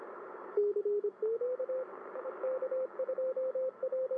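Morse code (CW) signal from a distant station through a President Lincoln II ten-metre transceiver's speaker over receiver hiss. The note slides up in pitch about one and a half seconds in as the clarifier is turned back toward centre, then keys on and off at one steady pitch.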